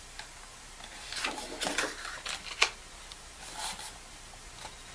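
A thick paper page of an album photo book being turned by hand: a soft paper rustle about one and a half seconds in, a sharp tap near three seconds, and a lighter rustle about four seconds in.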